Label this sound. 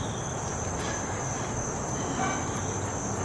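insect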